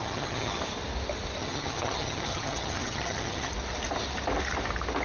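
LB7 Duramax diesel being cranked on the starter without starting, a steady low rumble with a few light clicks, while the injector return line fills a measuring container with fuel.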